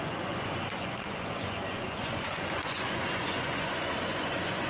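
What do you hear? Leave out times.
Steady background hiss and rumble.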